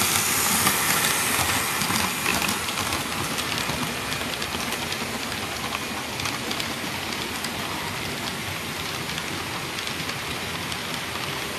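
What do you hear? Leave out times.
HO-scale model freight train rolling past close by.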